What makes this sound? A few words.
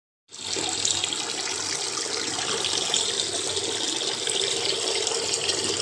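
background noise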